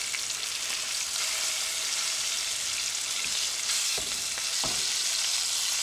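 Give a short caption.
Beef short ribs searing in hot oil in a skillet over medium-high heat, a loud steady sizzle. About four short knocks come through as the tongs turn the ribs against the pan.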